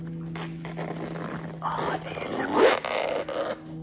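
Zipper on a Viture XR glasses' hard-shell carrying case being pulled open: a rasping zip of about a second, starting about two seconds in.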